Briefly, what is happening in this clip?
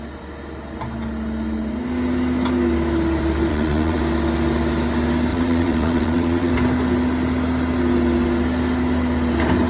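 Caterpillar 308 mini excavator's diesel engine running with a steady hum.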